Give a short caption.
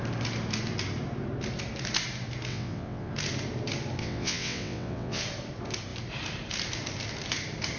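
Moyu Aolong v2 3x3 speedcube turned rapidly by hand during a timed speedsolve, its plastic layers clacking in quick, irregular flurries of clicks.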